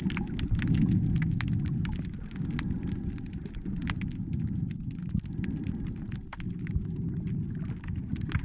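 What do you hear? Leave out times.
Underwater sound picked up by a submerged camera over a coral reef: a steady, muffled low wash of water with many scattered sharp clicks and crackles.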